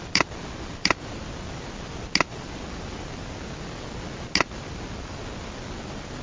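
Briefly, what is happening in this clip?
Computer mouse button clicking: six sharp single clicks at irregular intervals, over a faint steady hiss.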